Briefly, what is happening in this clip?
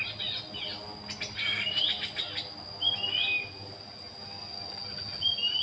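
Black-capped babbler whistling.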